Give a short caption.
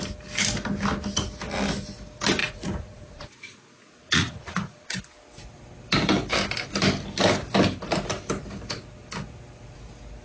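Large plastic building blocks being handled, set in place and pressed together: clusters of small hard clicks and clacks, with a few short pauses.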